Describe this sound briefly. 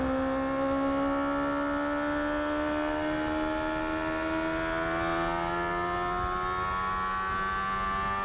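Yamaha FZR250R's 250 cc inline-four engine pulling hard up a climb in one gear.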